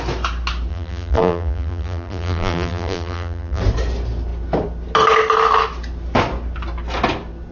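Kitchen clatter: dishes and utensils knocking and clinking against each other, with a ringing clank about a second in and a louder, ringing clatter about five seconds in.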